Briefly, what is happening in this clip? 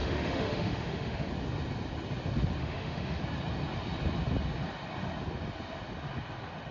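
Freight cars of a freight train rolling past, a steady clatter of wheels on the rails.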